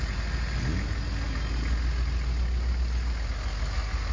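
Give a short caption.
Off-road 4x4 pickup's engine working through deep mud ruts, with a steady low rumble.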